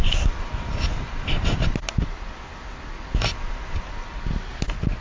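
Light handling noise: PVC pipe pieces being moved and handled, a soft rustle at first, then about five scattered sharp clicks and knocks of plastic.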